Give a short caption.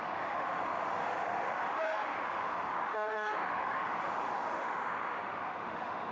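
Traffic passing on a two-lane road as a heavy dump truck approaches, the road and engine noise swelling and easing.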